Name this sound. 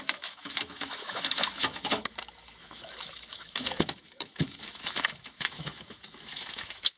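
fish splashing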